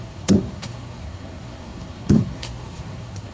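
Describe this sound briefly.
A lacrosse ball striking hard in a repeated throw-and-catch drill.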